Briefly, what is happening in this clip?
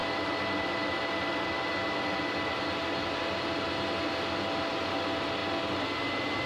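Metal lathe turning a steel arbor in roughing cuts: the lathe's drive runs with a steady whine while the tool cuts and throws chips.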